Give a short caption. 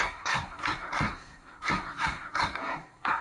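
Chef's knife chopping a leek on a wooden cutting board.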